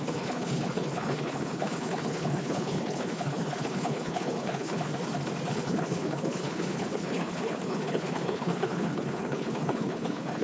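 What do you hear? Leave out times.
Vertical-boiler steam donkey engine running steadily as it winches in its cable.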